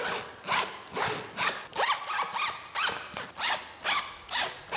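Hands rubbing back and forth over a soft nylon suitcase, a rasping stroke about three times a second.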